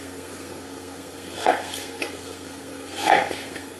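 Kitchen knife slicing through frozen pork back fat onto a cutting board: two cuts, about a second and a half apart.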